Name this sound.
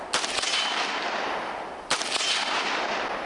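rifle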